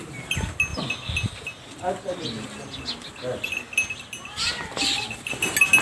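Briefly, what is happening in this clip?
Livestock-yard sounds: scattered short animal calls and high chirps.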